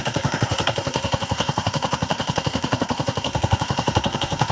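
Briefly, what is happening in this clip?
Small stationary engine running steadily with a fast, even beat as it drives an irrigation water pump, with water gushing from the pump outlet into a tank.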